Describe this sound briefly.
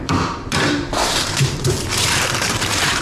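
A metal fork and serving utensils clinking and knocking against stainless-steel steam-table wells and lids while hot dogs are lifted from the water and topped: a string of sharp clinks.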